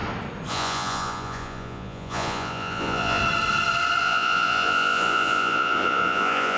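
Bombardier R179 subway train pulling out of an underground station. A brief rush of noise comes about half a second in, then a steady high-pitched wheel squeal grows louder as the cars get moving.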